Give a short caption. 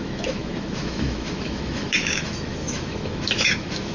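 Metal cutlery clinking and scraping against a plate and a bowl as people eat, in scattered sharp taps.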